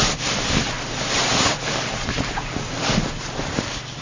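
Soft rustling and handling of fabric as a printed body pillow and its pillowcase are moved about.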